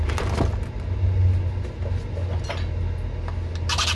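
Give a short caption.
Edge of a knapped stone point being ground with an abrader.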